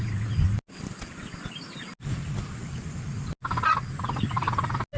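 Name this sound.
ambience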